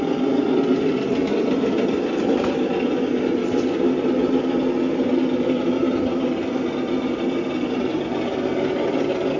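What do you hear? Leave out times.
Traxxas TRX-6 Mercedes-Benz G 63 AMG 6x6 RC crawler's electric motor and geared drivetrain whirring steadily as it crawls.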